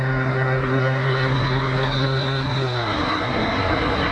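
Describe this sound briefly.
Radio-controlled model Cessna 350's motor and propeller running, heard from a camera mounted on its wing, under heavy rushing wind noise. A low hum and a high whine shift up and down in pitch several times.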